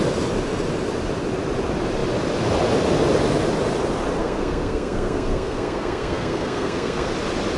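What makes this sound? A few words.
sea waves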